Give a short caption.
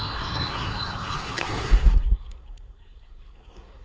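Water sloshing as a carp is let go from a landing net.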